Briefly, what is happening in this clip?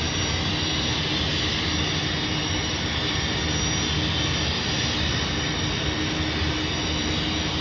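Model gas-turbine locomotive's sound system running its steady turbine sound as the train rolls along, an even rush with a constant low hum under it.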